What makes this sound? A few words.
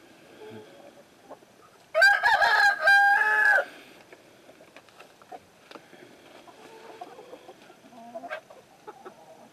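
rooster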